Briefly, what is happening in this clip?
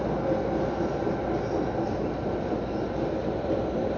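Metro train running on an elevated line, heard from inside the car: a steady rumble of wheels and running gear.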